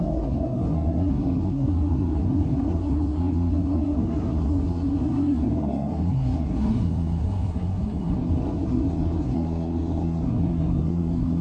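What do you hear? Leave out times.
Race car engine heard from inside the caged cabin, running hard through a lap.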